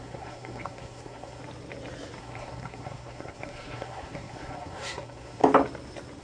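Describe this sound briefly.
Pot of chicken broth and dumplings simmering softly, with faint scattered bubbling pops and ticks.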